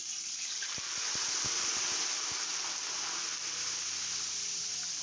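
Water poured from a mug into a hot iron frying pan of fried Dalda ghee and ajwain, hissing and sizzling loudly as it turns to steam, with a run of sharp crackles in the first few seconds.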